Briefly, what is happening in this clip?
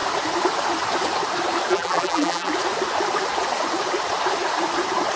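Shallow, rocky stream flowing over and between stones, a steady sound of running water.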